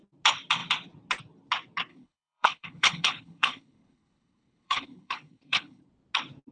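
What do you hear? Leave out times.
Handwriting on a board: a writing tip making short, scratchy strokes and taps in quick runs as words are written out.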